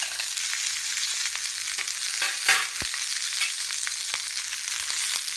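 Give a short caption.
Chopped long beans sizzling as they land in hot oil tempered with mustard seeds, garlic and dried red chillies in a kadai, a steady frying hiss that starts at once. A few knocks against the pan cut through it.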